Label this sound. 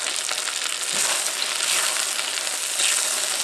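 frying food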